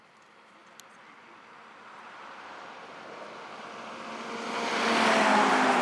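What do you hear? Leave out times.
A motor vehicle passing at speed on a highway.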